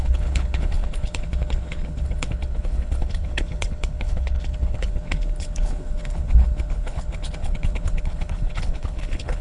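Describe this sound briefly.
Close-miked eating: chewing and bites with many small clicks and scrapes of utensils against a dish or container, over a steady low hum.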